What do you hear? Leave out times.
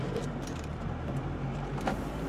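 1987 Mercedes-Benz G-Wagen 240 GD's diesel engine pulling through the gears of its manual gearbox, its note rising several times under acceleration, together with loud wind and road noise. The sound comes in three cut-together stretches, the first mostly wind and road noise.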